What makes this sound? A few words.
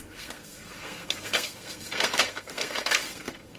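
knocks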